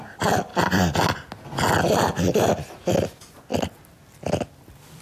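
Vervet monkey calling: a rapid run of short pitched calls, thinning after about three seconds to a few spaced calls.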